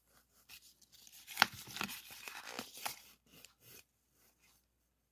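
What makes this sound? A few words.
tape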